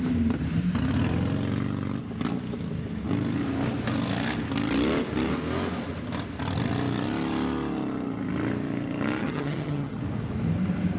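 Harley-Davidson V-twin motorcycle engine being revved hard and let fall again, over and over, as it is ridden through stunt tricks; the revs rise and drop several times in the middle.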